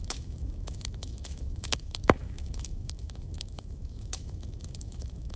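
Wood logs burning in a fireplace, crackling with irregular small snaps and one louder pop about two seconds in, over a low steady rumble.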